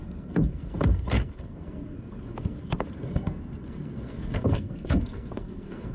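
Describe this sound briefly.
Irregular knocks, bumps and rattles of gear being handled on a kayak, coming in quick clusters with short gaps between them.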